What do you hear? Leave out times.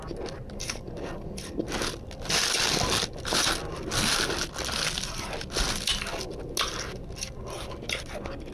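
Close-up crunching and chewing of frozen chunks, ice being eaten: irregular crisp crunches all through.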